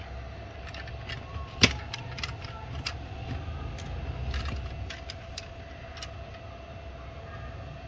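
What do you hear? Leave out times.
Diecast metal toy cars being handled: scattered light clicks and taps of metal and plastic.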